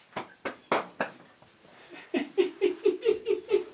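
A few sharp knocks, then a man laughing in a quick rhythmic run of pulses, about five a second.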